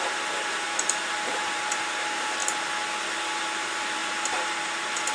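Computer mouse buttons clicking about seven times, some in quick pairs, over the steady whir of the open-bench PC's cooling fans.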